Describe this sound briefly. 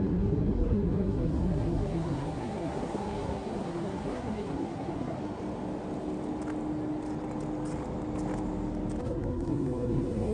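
Fire organ (pyrophone) sounding several sustained organ-like tones over a low rumbling roar.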